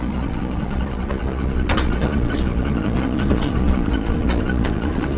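An engine idling with a steady low hum, with a few short, sharp clicks and knocks over it as the wooden beehive boxes are handled.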